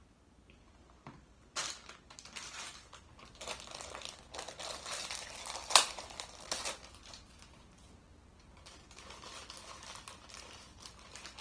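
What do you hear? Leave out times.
Crinkly craft materials, a plastic packet and metallic tinsel, rustling in bursts as they are handled, with a few sharp clicks.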